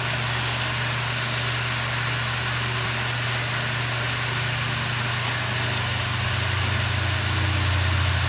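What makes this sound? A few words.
hum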